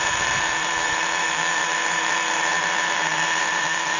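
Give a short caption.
Small two-stroke nitro glow engine of an HPI Bullet MT 3.0 RC monster truck running at a high-pitched whine, its revs rising and wavering now and then as the truck drives about. The carburettor is back at its default settings, so the engine is not tuned for top performance.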